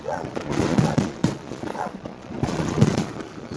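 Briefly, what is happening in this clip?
Many fireworks going off at once: a dense, irregular run of bangs and crackles from aerial shells and firecrackers.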